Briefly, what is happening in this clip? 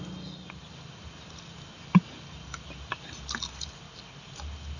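Close-up eating sounds: chewing and biting, with scattered light clicks and ticks of spoons on plates.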